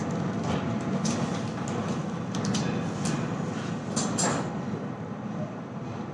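Steady background noise, a continuous even rumble and hiss, with a few faint clicks and light knocks scattered through, a small cluster of them a little past the middle.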